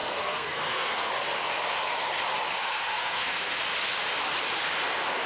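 Propeller aircraft engines running, a loud steady noise that dips briefly under half a second in.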